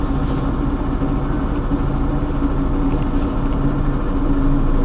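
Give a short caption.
Mercedes-Benz Citaro G C2 bus's diesel engine idling steadily at a standstill, a low, even drone.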